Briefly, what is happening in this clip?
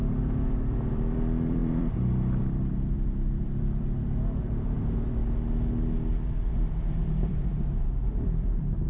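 Porsche 718 GTS engine heard from inside the cabin while driven hard on track. Its pitch climbs under acceleration and drops sharply at each gear change, several times over.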